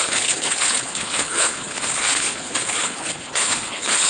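Footsteps crunching through dry leaf litter on a forest trail at a walking pace, a crisp crunch about every half second.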